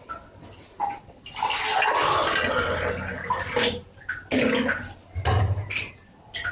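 Water sloshing and splashing in a steel bowl as a hand rubs and swishes soaked dal to wash it, busiest in the first half, with a single knock a little past the middle.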